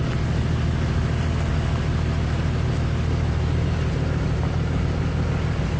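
A vehicle driving along a wet dirt road: a steady low rumble of engine and tyres.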